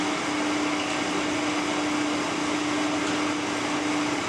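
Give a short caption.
Steady machine running noise: a constant low hum with an even whirring over it, typical of an electric motor drive.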